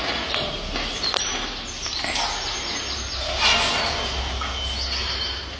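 Gorilla chewing sweet potato: scattered soft clicks of eating, with one sharp click about a second in.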